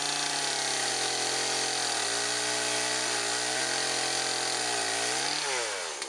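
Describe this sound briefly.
Two-stroke chainsaw held at full throttle while cutting limbs off a horse chestnut tree.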